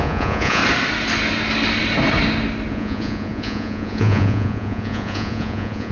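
A phone screen cleaner welding machine cycling: three sharp mechanical knocks about a second and a half apart, each dying away quickly, over a steady electrical hum.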